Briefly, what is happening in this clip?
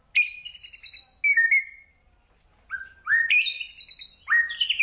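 White-rumped shama (murai batu) singing: a varied run of loud whistled phrases, sliding notes and quick chattering trills.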